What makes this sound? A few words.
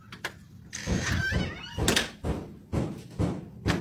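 door knocking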